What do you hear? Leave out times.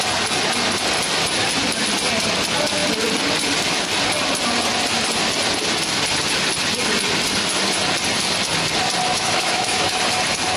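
Automatic wrap-around labeling machine running: its electric gear motor and belt drive give a steady mechanical whirring noise, with a thin steady high whine on top.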